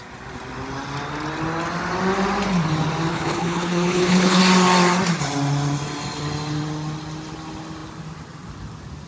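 A motor vehicle passing by: its engine note and tyre noise build up, are loudest about four and a half seconds in, then fade away. The pitch drops just after the loudest point as it goes past.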